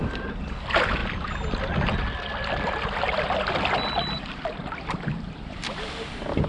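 Water splashing and lapping against a fishing kayak's hull as it moves across the lake, with a few light knocks on the boat.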